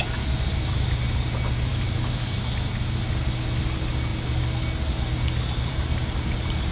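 A steady low rumble with a faint hiss over it.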